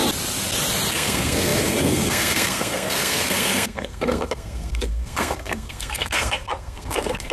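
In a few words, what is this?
pressure washer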